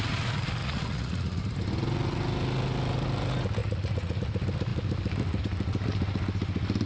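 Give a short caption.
Small motorcycle engines running steadily close by.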